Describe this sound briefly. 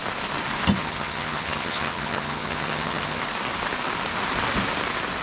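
Steady rain, with a few sharp clacks from the metal legs of a plastic folding table being folded.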